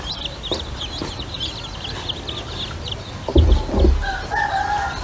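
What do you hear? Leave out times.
Ducklings peeping without a break, a chorus of rapid high peeps.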